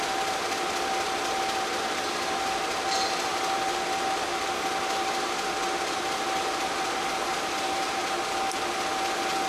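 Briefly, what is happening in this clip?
ČSD T679.1 'Sergej' diesel locomotive's two-stroke V12 diesel engine idling steadily while the locomotive stands, a constant engine noise with a steady high whine running through it.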